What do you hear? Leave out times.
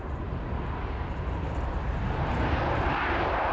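Boeing 787-9 jet engines on the landing roll just after the nose wheel comes down.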